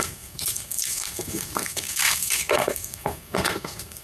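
Handling noise from a plastic spool of LED light strip and its packaging: a string of light rustles, crinkles and clicks, with sharper clicks about two and a half, three and nearly three and a half seconds in.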